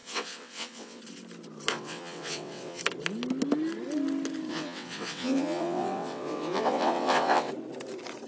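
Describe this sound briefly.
A metal snow shovel scraping pavement and cutting into packed snow, with many short sharp scrapes and knocks.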